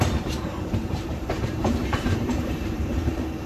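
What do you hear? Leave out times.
Passenger train running on its track, heard from the coach doorway.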